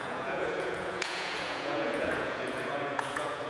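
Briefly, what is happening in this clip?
Table tennis balls clicking off bats and tables in quick, irregular runs of strokes during rallies, with several tables in play.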